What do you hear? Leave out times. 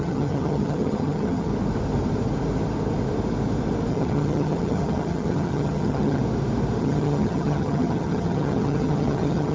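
A car driving steadily on a highway, heard from inside the cabin: a constant engine hum with tyre and road noise.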